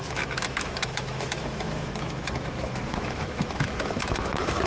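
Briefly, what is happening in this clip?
Plastic dashboard trim being worked loose by hand.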